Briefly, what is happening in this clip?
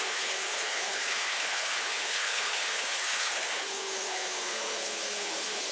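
Procharger D1-SC supercharged LS V8 (LSX 376-B15) in a C6 Corvette making a full-throttle pull on a chassis dyno.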